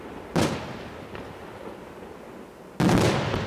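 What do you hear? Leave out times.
Aerial firework shells bursting overhead one after another.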